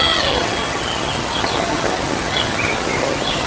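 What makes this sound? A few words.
bird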